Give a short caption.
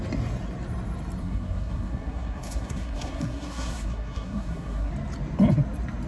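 Steady low rumble of a car engine idling.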